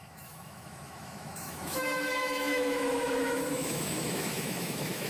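WDG5 diesel locomotive's horn sounding once for about two seconds, a little past one and a half seconds in, over the rumble of an approaching train that grows steadily louder and carries on after the horn stops.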